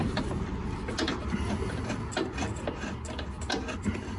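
A few faint, irregular metallic clicks and ticks as a suspension bolt is handled and turned by hand, metal tapping against metal.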